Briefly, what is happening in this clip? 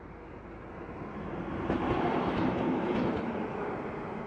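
DB class 294 diesel-hydraulic shunting locomotive approaching, passing close by and moving away.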